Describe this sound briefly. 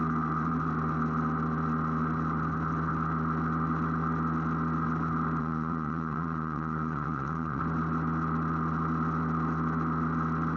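Aprilia AF1's two-stroke engine running at steady cruising revs while riding.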